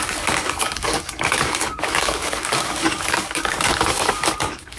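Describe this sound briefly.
Lay's Limón potato chip bag crinkling and rustling as it is handled and a hand reaches inside.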